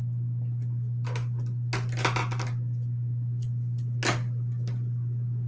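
A few short rustles and clicks from hands working a crochet hook through yarn, with a cluster of them about one and a half seconds in, over a steady low hum.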